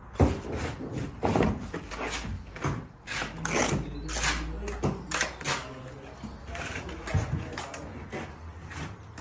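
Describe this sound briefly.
Bricks being laid by hand: irregular taps, clinks and scrapes of a trowel against brick and mortar.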